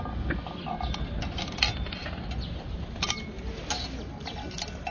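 Birds chirping, with scattered short clicks over a steady low rumble.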